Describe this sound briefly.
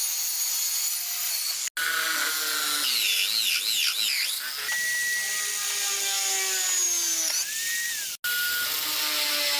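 A string of short, abruptly cut clips of woodworking power tools: a table saw cutting hardwood strips and a drill press boring into a striped hardwood panel. Their motor whines fall in pitch several times.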